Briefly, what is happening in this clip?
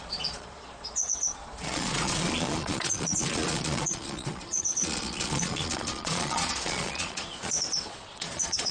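European goldfinches in a breeding cage: bursts of wing fluttering.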